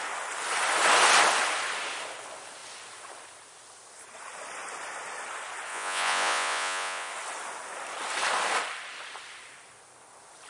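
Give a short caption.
Ocean surf: waves breaking and washing ashore.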